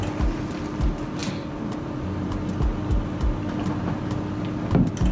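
Mouth and table eating sounds: chewing with small clicks and soft thumps, a short rustle of a paper napkin, and a louder knock near the end, over a steady low hum.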